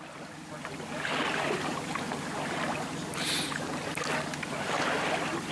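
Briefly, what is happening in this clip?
A boat's motor running steadily with a low hum over a rushing noise of water.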